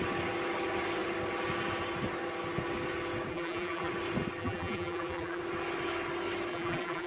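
Komatsu PC200LC long-reach excavator running under load as its arm lifts and swings: a steady engine and hydraulic drone with a constant hum, and a few light knocks.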